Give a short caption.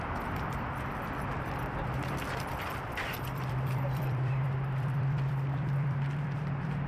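A car engine running steadily nearby.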